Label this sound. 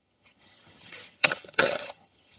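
power drill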